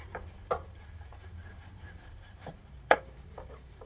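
Wooden rolling pin rolling out pastry dough on a countertop: a soft rubbing with a few light knocks, and one sharper knock about three seconds in.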